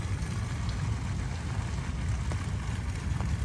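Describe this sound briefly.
Steady rain falling, an even hiss of drops over a low rumble.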